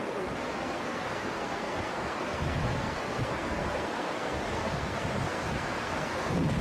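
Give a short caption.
Mountain river rushing over rocks and boulders: a loud, steady rush of water with occasional low surges.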